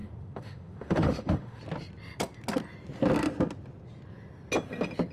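A series of separate thumps and knocks, about eight in all, from wooden objects being handled; the last two, near the end, come as a wooden crate is opened.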